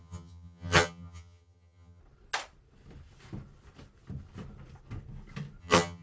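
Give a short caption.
Irregular knocks and clatters of hands-on work with tools and materials at wooden wall framing.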